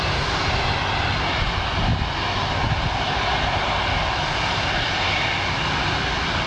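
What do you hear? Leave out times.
Twin jet engines of an Air Canada Airbus A330 running steadily as the airliner rolls along the runway, a continuous jet rumble with a faint high whine.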